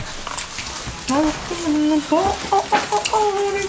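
A man's playful vocal noises: short squeaky sung sounds with sliding and held pitches, starting a little over a second in. Crinkles and clicks of plastic food packaging being opened run under them.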